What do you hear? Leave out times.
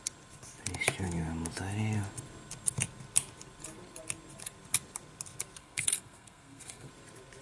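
Scattered sharp clicks and taps of metal tweezers and a tool against the small metal parts and frame of an opened iPhone 6 as the coaxial antenna cable connector is fitted.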